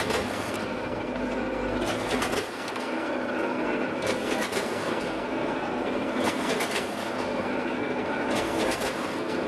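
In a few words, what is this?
multihead weigher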